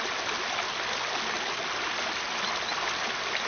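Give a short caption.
Shallow rocky stream running over stones in small riffles: a steady, even rush of water, more splash than rumble, with no breaks.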